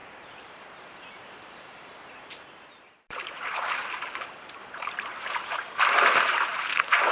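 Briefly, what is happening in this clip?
Moose wading through a shallow beaver pond.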